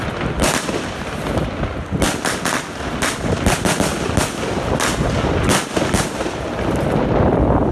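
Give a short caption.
Wolff Imperial 16-shot firework cake firing.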